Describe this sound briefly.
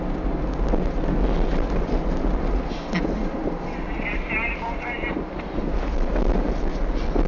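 Steady rushing road and wind noise inside a moving Chevrolet Cobalt sedan.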